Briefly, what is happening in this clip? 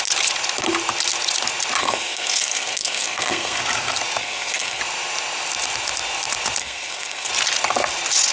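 Handheld paper circle punch cutting circles out of brown paper, clicking again and again, with paper rustling and sliding between strokes. Several louder snaps have a short ring.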